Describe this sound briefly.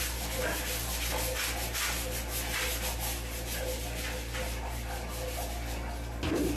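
Hand scrubbing of a tiled bathroom floor, in irregular rasping strokes over a steady hum.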